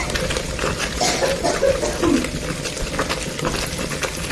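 Commercial stone wet grinder running, its rotating grinding stone churning thick red chilli paste around the steel drum: a steady hum under a constant patter of small wet clicks and slaps.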